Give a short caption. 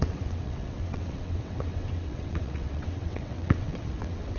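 A basketball bouncing on an outdoor hard court now and then: a handful of sharp, separate thumps over a steady low background hum.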